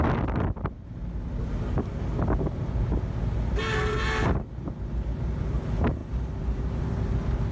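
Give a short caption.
Steady engine and road rumble heard from inside a moving vehicle, with short vehicle-horn toots a few times.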